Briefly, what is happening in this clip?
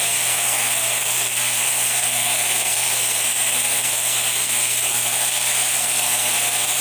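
Steady hiss of shower water running, with the scratchy scrubbing of a toothbrush on teeth over it.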